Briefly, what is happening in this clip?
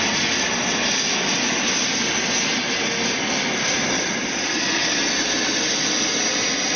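Gas torch flame hissing steadily as it heats the soldered seam of a brass radiator tank, melting the solder to take the tank off the copper core.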